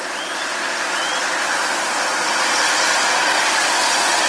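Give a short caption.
Narrow-gauge train sounding its horn at a level crossing.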